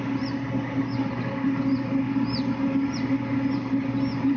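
A day-old silkie chick peeping repeatedly while it is held for vent sexing: short, high peeps that fall in pitch, about one every two-thirds of a second, over a steady low hum.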